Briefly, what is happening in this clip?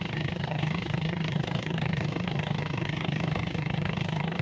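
Small boat engine running steadily at cruising speed, a constant drone pushing a narrow boat along.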